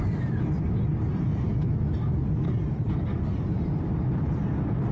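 Steady low cabin roar inside an Airbus A350-900 on approach: airflow and its two Rolls-Royce Trent XWB engines heard from a seat by the wing.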